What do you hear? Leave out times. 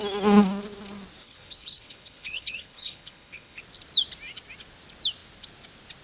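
Many short, high chirping and whistling calls, sliding up and down, most likely from small birds.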